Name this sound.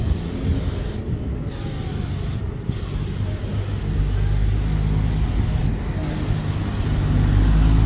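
spray can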